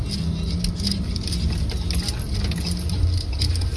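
Car interior noise while driving over a rough, bumpy road: a steady low rumble of tyres and engine, with light rattles and clicks from inside the car.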